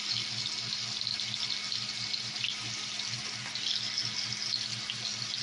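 Deer burger patties sizzling in butter in a cast-iron skillet: a steady hiss with scattered small pops and crackles.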